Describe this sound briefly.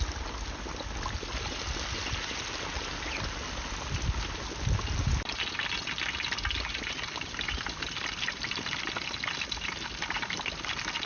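Chicken deep-frying in a large pot of hot oil: a steady crackling sizzle.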